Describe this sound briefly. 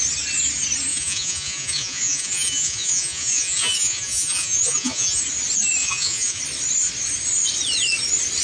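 Wild songbirds chirping and singing with many short, quick calls.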